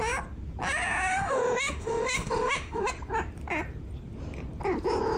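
Domestic cat vocalizing: a meow at the start, a longer meow that glides in pitch about half a second in, then a quick run of short chirping meows, and one more meow near the end.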